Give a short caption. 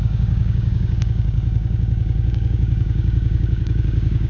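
Suzuki SV650X's 645 cc V-twin engine with a GPD slip-on exhaust idling steadily in neutral.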